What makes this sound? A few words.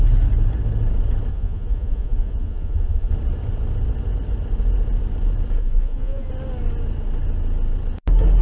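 car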